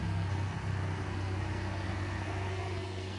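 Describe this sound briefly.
Diesel engine of a loaded Hino tractor-trailer truck running as it comes up the road and passes close by.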